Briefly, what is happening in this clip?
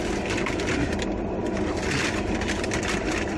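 Soft eating sounds, chewing and scattered crackles of food being handled, over a steady low rumble inside a car.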